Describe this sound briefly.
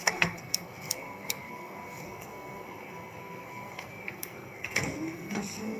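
Scattered clicks and knocks of a plastic PC case front panel and its power-switch parts being handled and taken apart.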